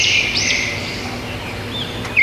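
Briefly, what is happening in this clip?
Birds chirping.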